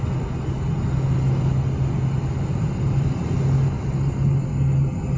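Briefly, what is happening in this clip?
Cabin noise inside a Boeing 747-400 airliner.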